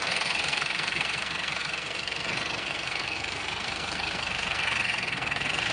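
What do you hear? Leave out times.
Tractor's diesel engine running steadily under load while pulling a tine cultivator through the soil.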